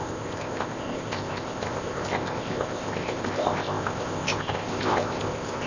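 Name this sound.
water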